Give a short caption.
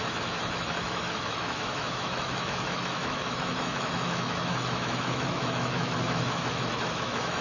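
A vehicle engine running steadily at idle under a dense, steady hiss.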